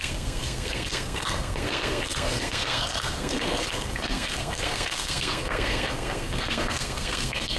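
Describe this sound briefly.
A person eating rice by hand from a metal plate: chewing with crunchy bites, and fingers mashing and mixing rice, heard as a steady run of small clicks and crackles.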